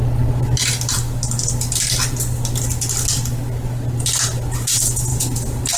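Kitchen handling noises: irregular short clicks and crinkly rustles, several in quick clusters, over a steady low hum.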